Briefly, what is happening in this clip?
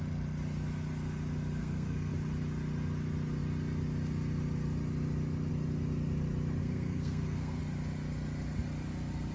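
Small gasoline engine of a van-mounted pressure washer starting up and running at a steady speed.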